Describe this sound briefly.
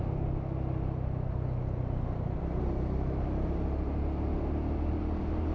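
Motorcycle engine running under way.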